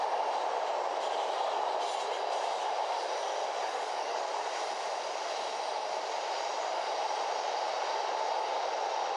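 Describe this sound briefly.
Electric passenger trains rolling past close by: a steady rumble of wheels on rail, with a few sharp clacks over rail joints. The Benelux intercity's ICR coaches pass alongside, and the double-deck DDAR train comes in on the other track.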